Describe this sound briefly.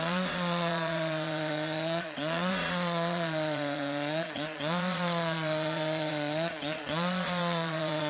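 Husqvarna 395XP two-stroke chainsaw under full load, ripping a long timber lengthwise along the grain.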